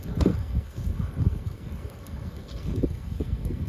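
Irregular low thuds and rustling of footsteps and camera handling in dry leaf litter, with a few faint sharp cracks.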